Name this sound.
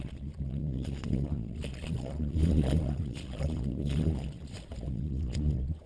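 wading footsteps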